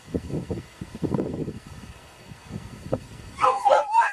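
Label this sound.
dog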